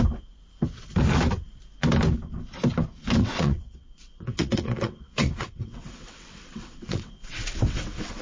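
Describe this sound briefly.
Irregular knocks, clunks and clatter of camping cookware (pots, lids, a kettle) being packed into a plastic storage box and the box handled.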